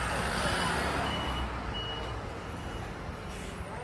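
City bus pulling in to a stop, its engine running amid street noise, with a few short high beeps in the first half.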